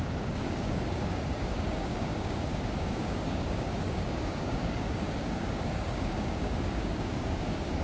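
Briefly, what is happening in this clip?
Large volume of floodwater pouring through open dam spillway gates into churning, turbulent water below: a loud, unbroken roar.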